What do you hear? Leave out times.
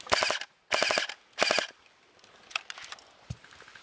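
Airsoft Sten gun replica firing on full auto.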